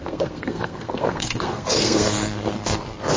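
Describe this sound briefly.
Close-miked eating sounds of braised pork ribs being bitten and chewed off the bone: a dense, irregular run of short wet clicks and crackles.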